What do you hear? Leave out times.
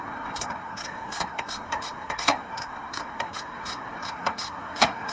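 Hand socket ratchet clicking as a fastener is worked loose.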